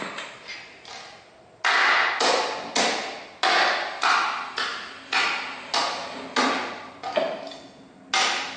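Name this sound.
impacts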